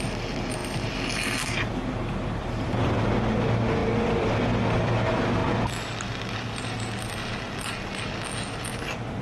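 Stick-welding arc on a 1/8-inch 7018 rod at about 100 to 110 amps, crackling and hissing steadily as a stringer bead is laid. It grows louder about two and a half seconds in and cuts off suddenly about five and a half seconds in, when the arc is broken.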